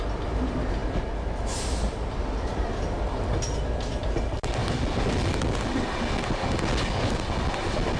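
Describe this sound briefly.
Passenger train running along the track, heard from inside the coach: a steady rumble of wheels on rails.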